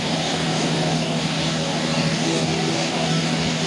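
A cruise boat's engine running with a steady low hum, over the rushing of water churned up in its wake.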